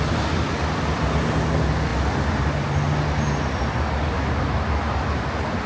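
Street traffic: road vehicles running past, with a steady low engine hum that stops about three and a half seconds in.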